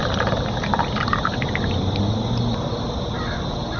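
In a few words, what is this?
pouring coffee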